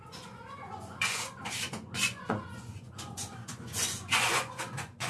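Notched trowel scraping and combing tile adhesive across a wall in repeated strokes, several quick stroke sounds in a row.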